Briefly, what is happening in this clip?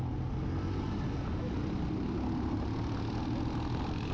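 Royal Enfield Himalayan's single-cylinder engine running as the motorcycle pulls away from a stop and rides along.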